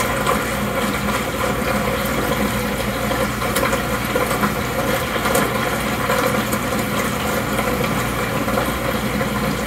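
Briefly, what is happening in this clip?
Aquarium air bubbler bubbling steadily as a column of air bubbles breaks at the water surface, with a steady low hum underneath.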